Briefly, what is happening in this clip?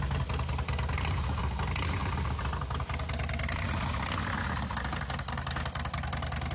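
2006 Harley-Davidson Softail Deluxe's air-cooled 96 cubic inch V-twin running through a Vance & Hines exhaust, freshly started.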